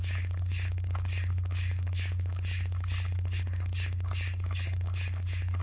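Rubik's cube layers being turned in quick succession: a short scratchy plastic click-rasp about twice a second, over a loud steady electrical hum.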